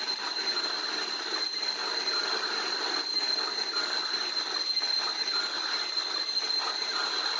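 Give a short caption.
Amplified experimental noise played live: a dense, loud wall of harsh hiss and grind.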